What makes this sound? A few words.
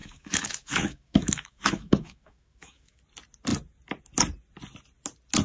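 slime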